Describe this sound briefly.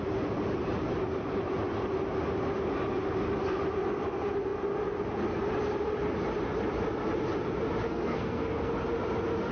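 Metro train running between stations, heard from inside an 81-717/714 car: a loud, steady rumble of wheels on rails.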